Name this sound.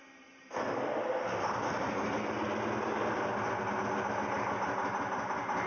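diesel engine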